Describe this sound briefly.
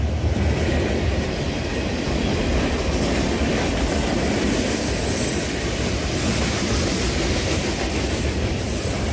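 Freight cars of a long mixed freight train rolling past.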